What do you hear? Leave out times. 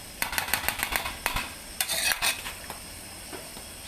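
A metal spoon scraping and clinking against a steel wok as a noodle stir-fry is tossed.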